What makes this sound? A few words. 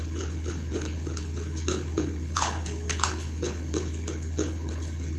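clay crunching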